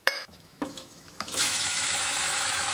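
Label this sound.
beans washing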